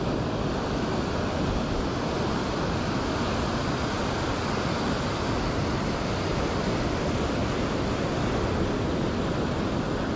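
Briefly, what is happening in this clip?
Ocean surf breaking and foam washing up a sandy beach: a steady, unbroken rush of waves.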